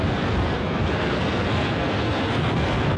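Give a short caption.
Strombolian eruption of Yasur volcano: a loud, continuous rush of noise as lava spatter is blasted from the vent, with wind buffeting the microphone.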